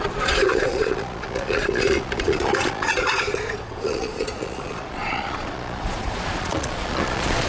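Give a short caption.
Thin tin-can metal scraping and clinking: a knife blade and pliers working against a blackened tin-can oven and its tin tray as a baked bread roll is slid out.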